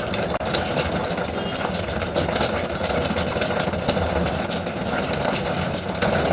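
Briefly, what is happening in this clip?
Rice pot simmering on a low gas flame: a faint, steady low hum with a light hiss.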